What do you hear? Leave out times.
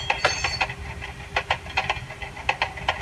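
Clickety-clack of wheels over rail joints, played by a SoundTraxx Tsunami sound decoder in an HO scale Walthers Pennsylvania Railroad 4-4-2 Pullman sleeping car.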